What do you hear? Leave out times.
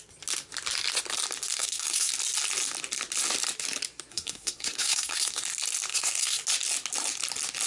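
Foil trading-card pack wrappers being torn open and crumpled by hand, with the cards slid out.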